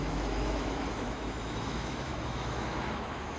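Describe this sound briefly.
Outdoor city ambience of road traffic: a steady low rumble of passing vehicles.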